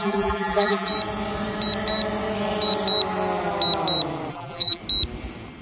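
Small quadcopter drone's propeller motors humming steadily, then winding down, falling in pitch and fading as the drone sets down on the gravel. Pairs of short high beeps repeat about once a second, loudest near the end.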